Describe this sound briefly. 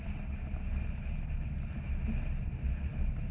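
Touring motorcycle's engine running at road speed, heard from a pole camera mounted on the bike, with steady wind and road noise.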